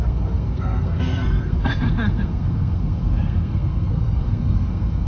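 Steady low rumble of road and engine noise inside a moving car's cabin, with brief snatches of quiet talk.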